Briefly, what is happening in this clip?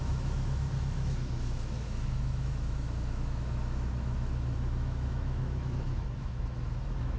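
Mercedes-Benz Actros truck's diesel engine running as the truck drives off, a steady low drone heard from inside the cab, with road noise underneath.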